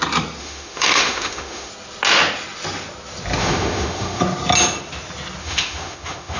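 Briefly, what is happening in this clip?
Metal parts of a bicycle hub clinking and clicking as it is handled and worked by hand in a bench vise, with about six sharp knocks of metal on wood and metal, and light rubbing in between.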